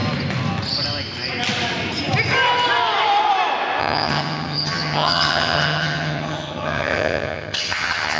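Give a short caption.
Live sound of an indoor basketball game: the ball bouncing on the hardwood amid players' shouts and chatter, echoing in a large gym hall.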